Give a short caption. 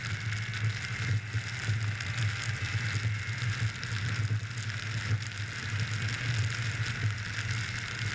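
Snowmobile engine running steadily under way, heard close up from the rider's seat: a loud, constant drone with a fainter whine above it that rises and falls a little with speed.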